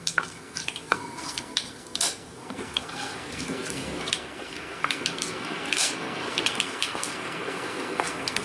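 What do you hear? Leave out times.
Tempering spices (mustard seeds, cumin seeds, black pepper, curry leaves) sizzling in hot ghee in a clay pot, stirred with a wooden spatula, with many small sharp crackles throughout.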